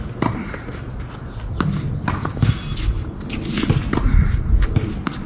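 Tennis ball being hit back and forth in a rally: sharp pops off the racket strings and bounces on the hard court, coming every second or so.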